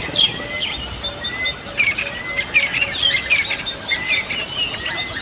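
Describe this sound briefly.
Many small birds chirping and twittering at once.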